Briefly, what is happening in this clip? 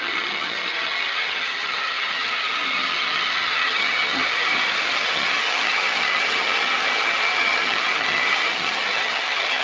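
TT-scale model train running on the layout: a steady electric-motor whine over the rolling noise of its wheels on the track, slowly growing louder as it approaches.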